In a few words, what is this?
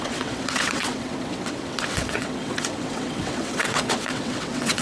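puppy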